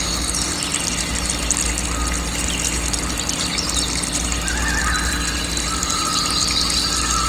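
Small stream trickling and splashing down a mossy rock cascade, a steady flow of water.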